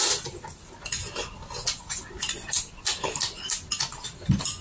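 Noodles slurped noisily at the very start, then close-up wet chewing and mouth smacks, with short clicks of chopsticks on dishes.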